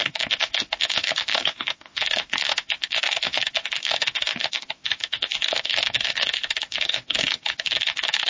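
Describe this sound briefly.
Fast typing on a mechanical keyboard with Kailh Crackle Ice clicky switches (click-bar Box switches, full POM housing) under SA-profile ABS keycaps, on an FR4 plate in an aluminium case. The typing gives a dense run of crisp clicks.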